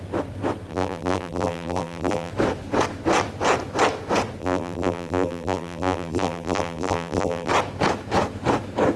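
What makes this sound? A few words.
brush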